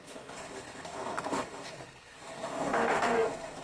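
Indistinct voices mixed with a few knocks and a rattling clatter, loudest about three seconds in.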